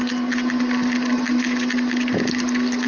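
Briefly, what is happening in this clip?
Corn on the cob being bitten and chewed close to the microphone: a scatter of small crunchy clicks and mouth sounds, over a steady low hum.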